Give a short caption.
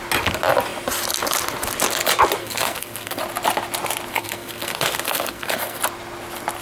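Plastic shrink wrap on a cardboard trading-card box being cut with scissors and pulled off, with irregular crinkling, rustling and sharp clicks as the box is handled.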